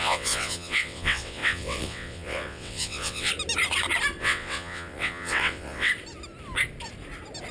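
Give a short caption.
Golden retriever puppies yipping and whining, many short high yelps in quick succession.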